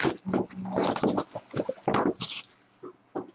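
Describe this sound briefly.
Cardboard trading-card box being opened by hand.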